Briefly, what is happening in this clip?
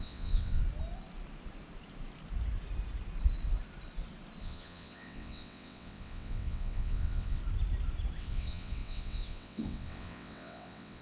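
Forest ambience of small birds chirping in quick high trills.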